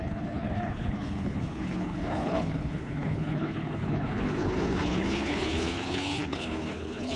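Yamaha R1 superbike's crossplane inline-four engine accelerating hard, its pitch climbing, dropping with an upshift about six seconds in, then climbing again.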